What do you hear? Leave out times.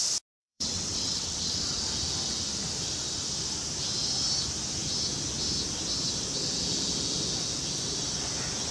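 Steady, high-pitched chorus of insects calling, with some pulsing calls.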